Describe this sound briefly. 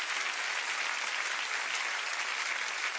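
A large audience applauding, a dense steady clatter of many hands clapping.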